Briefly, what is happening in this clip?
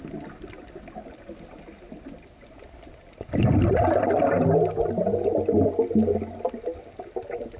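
Muffled underwater sound heard through an action camera's waterproof housing.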